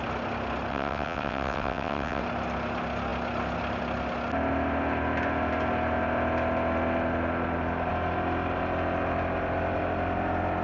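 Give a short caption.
Belarus MTZ-50 tractor's four-cylinder diesel running steadily under load, driving a belt-powered threshing machine whose drum whirs as crop stalks are fed in. The sound breaks off abruptly a few times and resumes at a slightly different pitch.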